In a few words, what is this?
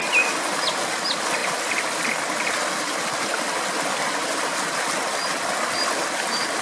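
stream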